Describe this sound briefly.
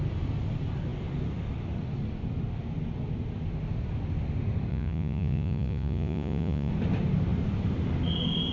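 Busy city street traffic: a steady low rumble of passing cars, scooters and buses.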